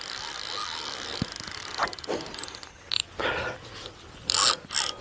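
Fishing reel's drag giving line in short rasping buzzes as a hooked carp pulls against the rod, the two loudest near the end.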